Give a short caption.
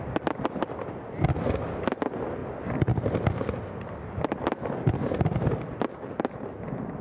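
Aerial fireworks shells bursting in a rapid barrage.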